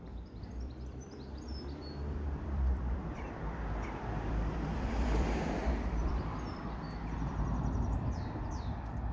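A motor vehicle passing along the street, its engine and tyre noise swelling to a peak about halfway through and then fading away. Small birds chirp briefly over it, near the start and again past the middle.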